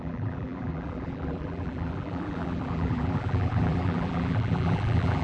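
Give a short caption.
Natural-gas-powered articulated city bus pulling away and passing close by.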